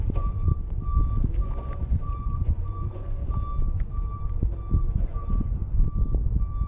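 Reversing alarm of a Linde E18C-02 electric forklift beeping steadily, about two beeps a second, as the truck backs up. Wind buffets the microphone underneath.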